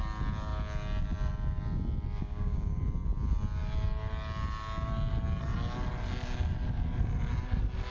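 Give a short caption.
Radio-controlled Seagull Harrier 3D model airplane in flight, its SC 108 engine and 14×8 propeller running continuously, the pitch rising and falling as it manoeuvres.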